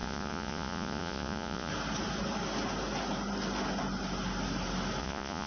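Steady hum of a car engine heard from inside the cabin, over a constant hiss of heavy rain and tyres on a wet road.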